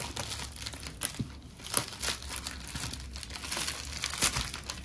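Packaging wrap crinkling in irregular crackles as a tightly wrapped packet is worked open by hand.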